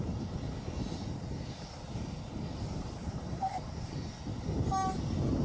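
Class 33 'Crompton' diesel locomotive hauling a train at a distance, a low rumble throughout, with one short toot of its horn about four and a half seconds in.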